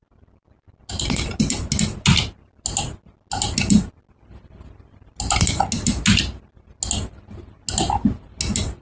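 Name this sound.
computer mouse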